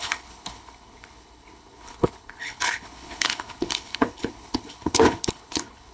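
Handling noise from a plastic bag crinkling and a small bar clamp clicking as it is put on and tightened over a bagged wooden block against a particle-board box. The clicks and rustles are sparse at first and come thicker in the second half, with the sharpest clicks near the end.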